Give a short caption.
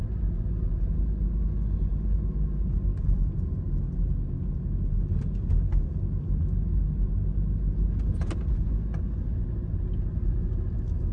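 Steady low rumble of a road vehicle driving, engine and tyre noise.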